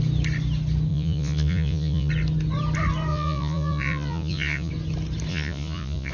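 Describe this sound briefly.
Chickens clucking in the background, with short calls scattered through.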